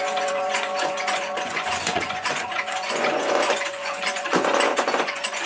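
Badenia Lucca regulator wall clock: its gong ringing out in steady tones that slowly fade, over the ticking of the movement. Two bursts of rapid mechanical rattling from the clockwork come about three and about four and a half seconds in.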